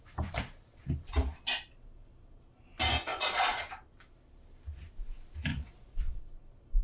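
Cooking pot and metal utensil clatter: a few short knocks and clinks, then a longer scraping rustle about two and a half seconds in, and another knock near the end.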